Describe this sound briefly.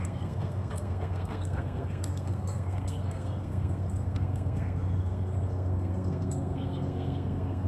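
Scattered crunching clicks, like footsteps on a leaf-strewn dirt path, over a steady low hum.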